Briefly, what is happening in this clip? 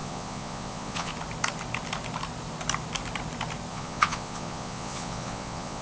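Computer keyboard typing in irregular bursts of keystrokes, over a steady low hum.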